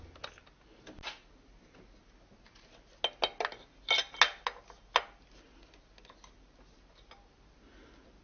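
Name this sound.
cordless drill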